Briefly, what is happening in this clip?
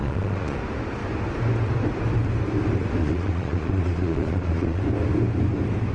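JR West 103 series electric train running along the track.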